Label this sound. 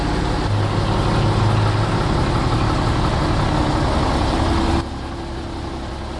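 truck engine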